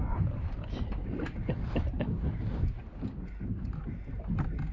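Wind buffeting the microphone aboard a boat on open water, a constant low rumble, with scattered short knocks and clatter throughout.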